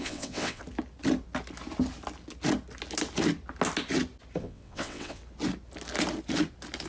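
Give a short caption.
Hands squeezing, pulling and stretching thick white slime, giving a dense, irregular run of crackling, popping clicks.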